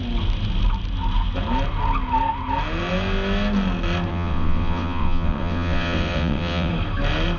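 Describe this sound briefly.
Drift car's engine revving up and down again and again as the car slides, with tyres squealing on the pavement.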